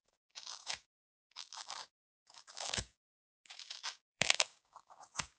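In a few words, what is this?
velcro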